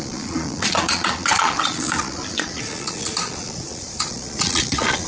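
Thin paintbrush tapping and dabbing in the wells of a plastic watercolour palette: a cluster of light clicks about half a second in and another near the end.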